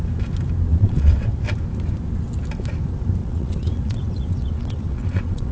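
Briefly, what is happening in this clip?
Small scratchy clicks and taps as a stick works sticky black pitch around a bamboo spout seated in a clay bowl, over a low steady rumble.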